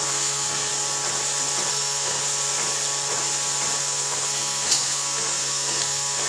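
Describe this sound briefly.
Milking-parlour vacuum system running with a steady mechanical hum and hiss.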